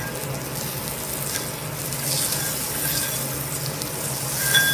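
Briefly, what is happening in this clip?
Wagyu steak sizzling in its rendering fat on a flat-top teppanyaki griddle: a steady crackling sizzle over a low, even hum.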